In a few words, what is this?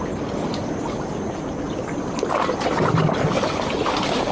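waves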